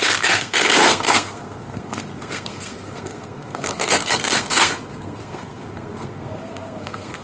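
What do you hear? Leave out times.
Black hook-and-loop (Velcro) strips pulled apart again and again, each peel a crackling rip.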